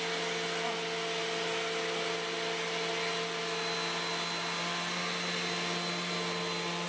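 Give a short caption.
Upright vacuum cleaner motor running with a steady hum and whine.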